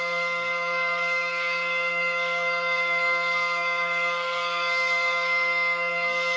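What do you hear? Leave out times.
ACA Screamer S-10 electromechanical civil defense siren sounding its one-minute steady alert: a loud, unwavering chord of several pitches held without rising or falling.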